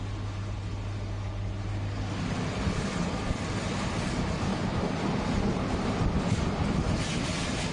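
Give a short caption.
Intercity train hauled by a MÁV V63 electric locomotive running along the line: a steady low electrical hum over the running noise.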